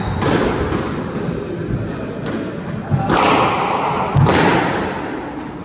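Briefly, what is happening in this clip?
Squash rally.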